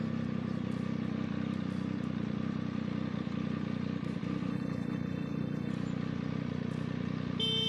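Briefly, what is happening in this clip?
Motorcycle engine idling steadily in traffic.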